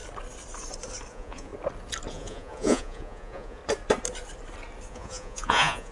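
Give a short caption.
Close-miked eating of potato starch noodles in spicy broth: wet chewing and mouth clicks.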